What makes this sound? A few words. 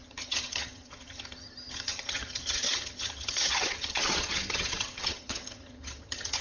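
card pack wrapper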